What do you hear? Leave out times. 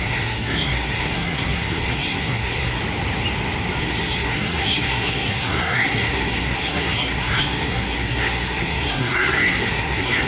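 Wildlife ambience: a steady high insect drone.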